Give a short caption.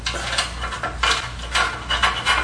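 Light metal clinks and scraping as a spring-loaded exhaust flange bolt and nut are handled and fitted by hand, irregular and unhurried, over a steady low hum.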